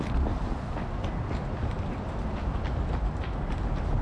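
Steady, low rumbling outdoor city background noise, with faint light ticks about twice a second.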